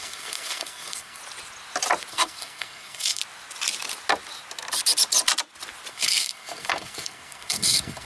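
Sawn wooden roof boards scraping and knocking as they are handled and set in place, in short irregular strokes. Near the end a cordless drill runs briefly, driving into the boards.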